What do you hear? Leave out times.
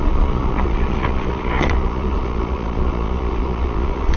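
Dash-cam recording of road and engine rumble heard from inside a car driving on a snowy road, steady and low.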